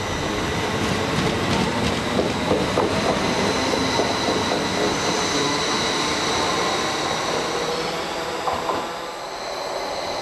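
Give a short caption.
A passenger train running along the platform, with a continuous steady high whine and squealing wheels and the clatter of wheels on the rails.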